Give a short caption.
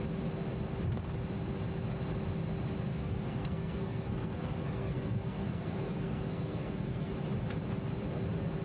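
Cabin noise of an Airbus A320-200 taxiing.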